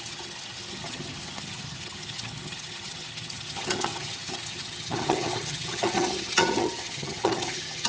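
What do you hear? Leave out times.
A perforated metal spoon stirs chopped green vegetables through sizzling masala in a steel wok.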